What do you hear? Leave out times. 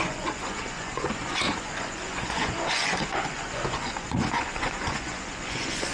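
Cardboard product box being opened by hand: the lid and inner flap sliding and scraping, with a series of short knocks of cardboard on the table.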